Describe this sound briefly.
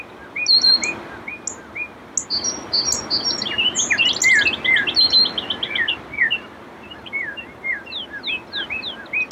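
Several songbirds singing together in a dawn chorus: repeated short down-slurred chirps mixed with fast high trills, over a faint steady background noise.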